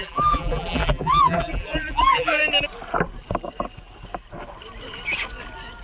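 Splashing river water with excited shrieks and shouts that rise and fall in pitch during the first half. The second half is quieter, mostly water sloshing and splashing.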